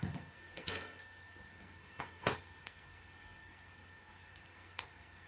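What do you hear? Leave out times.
Plastic K'nex rods and connectors being handled and snapped together: several short sharp clicks.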